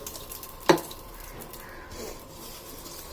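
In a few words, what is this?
washing beans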